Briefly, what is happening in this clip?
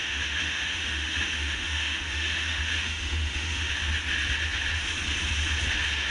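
Motorcycle riding at highway speed: a steady rush of wind buffeting the microphone, with a low, fluttering rumble over the engine and road noise.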